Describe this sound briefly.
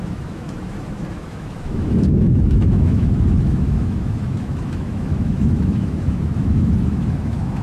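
Steady light rain falling, with thunder.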